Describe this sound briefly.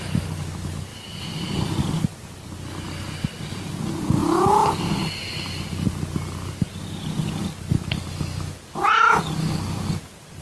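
Domestic cat purring while its head is being stroked.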